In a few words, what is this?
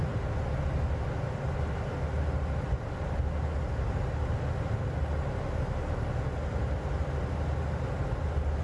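diesel railcar engine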